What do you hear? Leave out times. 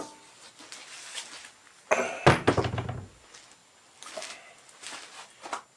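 Metal three-jaw lathe chuck being taken off the threaded spindle nose of a Myford Super 7 lathe and set down: light metal clunks and knocks.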